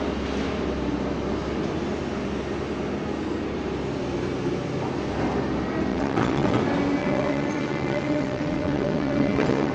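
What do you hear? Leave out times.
Caterpillar 315D excavator's diesel engine running steadily under load in an enclosed hall.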